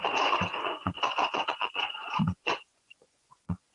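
Colored pencils clicking and clattering against one another as they are rummaged through to find one: a quick run of small clicks and rustles for a few seconds that thins out near the end.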